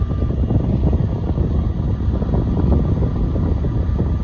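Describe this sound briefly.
Massey Ferguson 6455 Dyna-6 tractor's diesel engine running steadily while it drives the hydraulic hedge-cutter arm.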